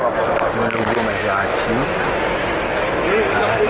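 Speech: a man's voice talking, with three sharp clicks in the first second or so.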